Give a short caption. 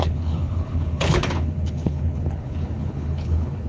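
VHS cassette loaded into a Sharp VC-H993US VCR: handling and mechanism clicks and a few short rattles as the tape is taken in and the machine goes into play, over a steady low hum.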